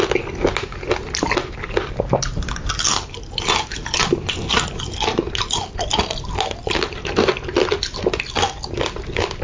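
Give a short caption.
Crunching and chewing of tanghulu, sugar-glazed fruit on a skewer. The hard candy shell cracks between the teeth in many sharp crunches, with chewing of the fruit inside.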